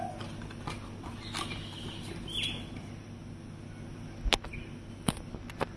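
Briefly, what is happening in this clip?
A cardboard watch box and a paper instruction card being handled: a few sharp clicks and taps of the box flaps and card.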